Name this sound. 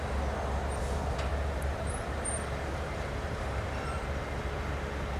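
traffic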